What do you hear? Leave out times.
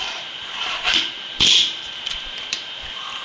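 Tech Deck fingerboard clacking on a wooden board as tricks are popped and landed: about nine sharp clicks and knocks at uneven intervals.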